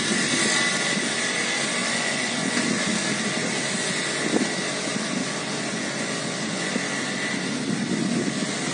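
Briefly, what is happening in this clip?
Hydraulic vibratory piling hammer on an excavator arm, running as it vibrates a steel sheet pile into the ground, together with the excavator's engine.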